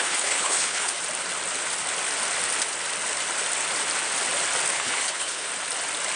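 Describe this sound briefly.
Small rocky creek rushing over stones close by, a steady noise of running water. A few faint knocks sound over it.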